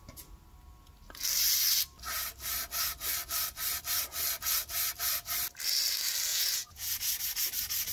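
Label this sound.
sandpaper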